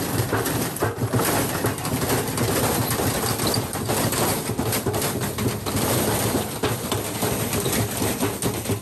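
Beko front-loading washing machine spinning violently out of balance with heavy bricks in its drum: a loud, continuous rumbling with rapid banging as the load pounds the drum and the machine shakes and walks across the concrete.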